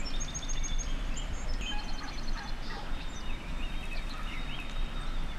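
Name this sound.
wild turkey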